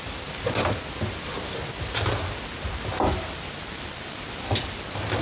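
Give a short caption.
A cat moving about on a low shelf and the floor: quiet, scattered knocks and taps from its paws and body, unevenly spaced.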